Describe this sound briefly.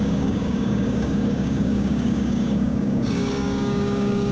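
Woodmaster 725 planer with a helical cutterhead running steadily.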